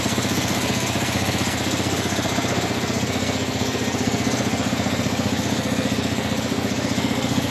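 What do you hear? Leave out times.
Engine of a small lake ferry running steadily underway, a loud, even mechanical drone.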